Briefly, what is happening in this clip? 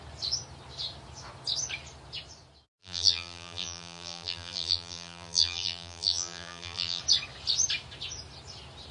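Small birds chirping: many short, high chirps repeating over a faint steady background hum.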